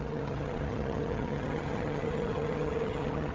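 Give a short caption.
Jet airliner on final approach to land, its engine noise growing steadily louder, with a steady droning tone over a wide rushing rumble.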